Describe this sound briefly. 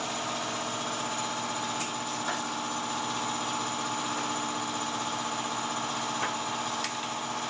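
Pneumatic buffer on an air hose running steadily against the inside of a tyre, roughing the rubber around a puncture to prepare it for cement and a patch.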